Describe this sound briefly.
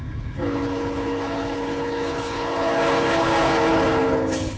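A diesel freight locomotive's multi-chime air horn sounds a long blast over the rumble of the locomotive, the chord sliding slightly lower in pitch.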